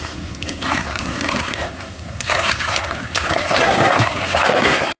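Water splashing and trickling as people handle fish and wade through shallow river water, the splashes getting louder and closer together in the second half. Faint voices murmur at first, and the sound cuts off abruptly a little before the end.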